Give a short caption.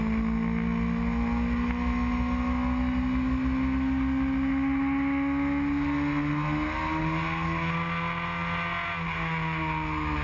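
2001 Honda CBR600 F4i's inline four-cylinder engine heard from on board at speed.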